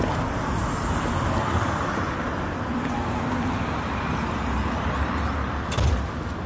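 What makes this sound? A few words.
street traffic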